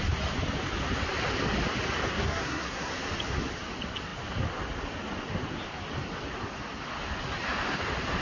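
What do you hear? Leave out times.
Wind rushing over a phone's microphone on a beach, with the wash of surf, as a steady noise that swells louder now and then.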